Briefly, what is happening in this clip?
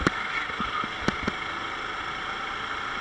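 Sodi SR4 rental kart's engine running hard on track from the kart's onboard, a steady engine note with clusters of short sharp crackles now and then.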